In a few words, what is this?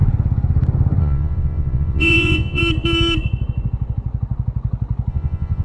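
motorcycle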